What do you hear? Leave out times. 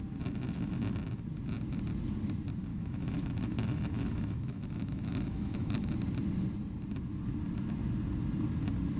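Airliner cabin noise in flight: a steady low rumble of jet engines and airflow heard from a window seat.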